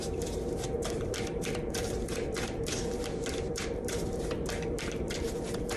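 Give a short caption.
A deck of tarot cards being shuffled by hand, cards slipped from one hand to the other in a run of quick, irregular light clicks and flicks.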